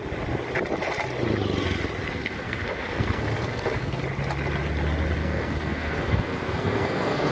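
Motor scooter traffic on a narrow street: a steady engine hum that grows stronger about three and a half seconds in, over a continuous noisy background.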